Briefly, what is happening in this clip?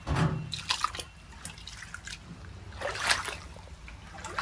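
Floodwater splashing and trickling on a flooded floor.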